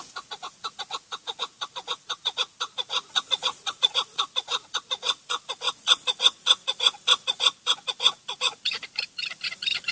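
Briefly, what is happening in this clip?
Chukar partridge (keklik) calling.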